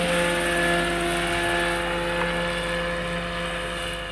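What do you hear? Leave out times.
Electric Bo-105 superscale RC model helicopter, driven by a Hacker motor on 12S, flying: a steady motor whine over the rotor's rushing blade sound.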